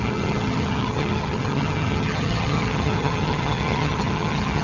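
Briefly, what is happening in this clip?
Small engine of an amusement-park ride car running steadily at full throttle, a lawnmower-like drone as the car moves slowly along its guided track.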